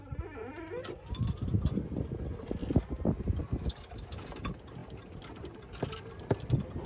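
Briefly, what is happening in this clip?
Golf cart being driven over the course, its body rattling and jolting.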